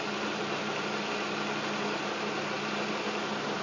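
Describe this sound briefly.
Logan metal lathe running with a steady motor hum and an even pulsing throb from the turning chuck.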